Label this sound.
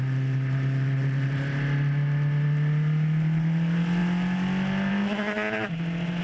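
race car engine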